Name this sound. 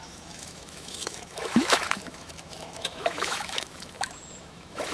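water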